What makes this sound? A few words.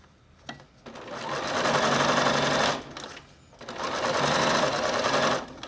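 sewing machine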